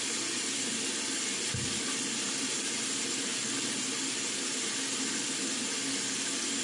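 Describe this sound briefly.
Bathroom sink faucet running steadily into the basin.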